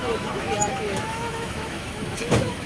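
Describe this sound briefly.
Tractor engine pulling a hayride wagon, a steady low rumble.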